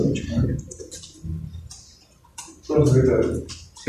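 Indistinct talk in a small room, in two short stretches, with scattered light clicks throughout.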